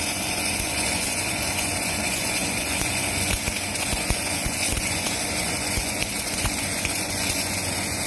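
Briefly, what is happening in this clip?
Electric arc welding a vertical (3F) fillet test weld on steel plate: a steady crackling hiss from the arc, with a low steady hum underneath.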